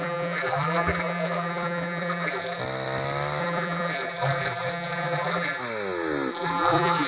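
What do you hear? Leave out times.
New West petrol chainsaw cutting through a log at high revs.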